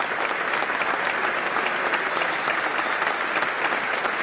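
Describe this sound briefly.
Sustained applause from a large audience in a standing ovation.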